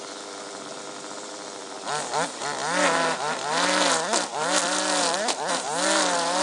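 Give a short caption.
Husqvarna 542RBS 42cc two-stroke backpack brush cutter with nylon line.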